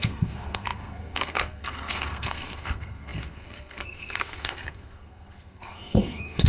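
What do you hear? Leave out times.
Kurkure Masala Munch plastic snack packet being handled and squeezed, crinkling and crackling in irregular bursts.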